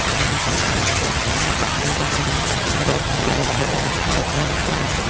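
Heavy hail falling, the hailstones pelting the street and a parked car in a dense, steady patter.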